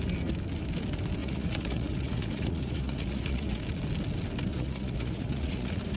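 Steady low road and engine rumble from inside a car driving on a rain-soaked street, with light rain ticking on the windshield.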